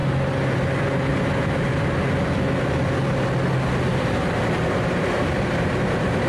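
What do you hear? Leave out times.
Jump plane's propeller engine running steadily in flight, with wind rushing through the open door; its low tone shifts slightly a few times.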